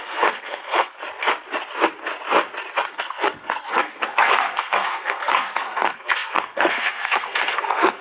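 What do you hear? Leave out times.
Crushed, refrozen mixed-berry ice being crunched in big mouthfuls: a dense, irregular run of sharp crackling crunches, with a metal spoon scraping in a glass dish.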